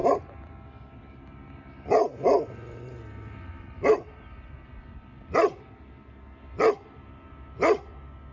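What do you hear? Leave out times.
A dog barking: about a dozen short barks at irregular intervals, some coming in quick pairs and threes.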